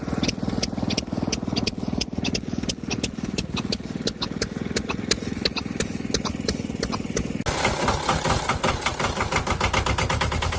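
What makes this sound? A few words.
stationary engine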